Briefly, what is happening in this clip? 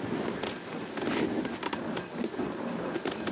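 A sled dog team running on a snow trail, heard from the moving sled: a steady rushing rumble of the sled over the snow, with frequent sharp clinks and jingles from the dogs' harness and gangline hardware.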